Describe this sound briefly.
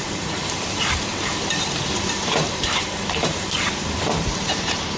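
Onion and tomato masala sizzling in a non-stick wok, with a spatula stirring and scraping through it and the beef pieces. Scattered sharp knocks of the spatula against the pan.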